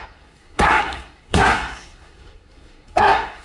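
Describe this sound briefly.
Boxing-glove strikes landing on focus mitts.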